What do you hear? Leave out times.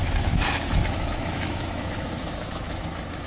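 Red Mini hatchback driving past close by on a wet road and pulling away.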